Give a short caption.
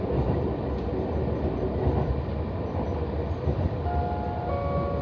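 Nagano Electric Railway 2100 series electric train running through a tunnel, heard from inside the passenger car.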